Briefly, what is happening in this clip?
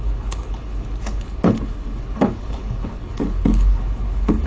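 Light, irregular clicks and taps of hands handling an iPhone and its cardboard box.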